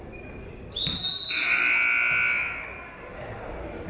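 A short, high referee's whistle about a second in, followed at once by the gym's scoreboard horn sounding loudly for about a second before it dies away, over the hall's background noise.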